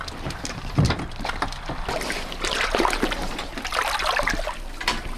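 Feet sloshing and splashing through ankle-deep water over a gravelly beach bottom, in irregular steps that get busier about halfway through, with one low thump a little over half a second in.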